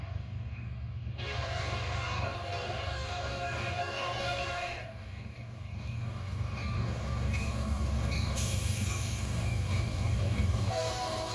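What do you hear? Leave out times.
Union Pacific diesel locomotive's air horn sounding the grade-crossing signal: two long blasts, a short one and another long one.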